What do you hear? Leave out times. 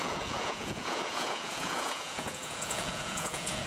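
KAI diesel-electric locomotive hauling a passenger train past at speed: the engine drone builds up and peaks.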